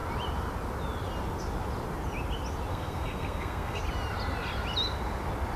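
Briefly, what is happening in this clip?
Small wild birds chirping and calling over a steady low rumble.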